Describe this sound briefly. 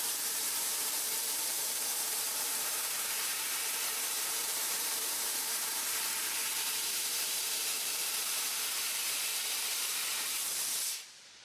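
6000 W fiber laser cutting machine cutting 15 mm brass plate: a loud, steady hiss of the cut and the assist-gas jet at the nozzle.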